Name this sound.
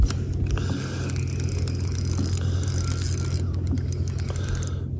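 boat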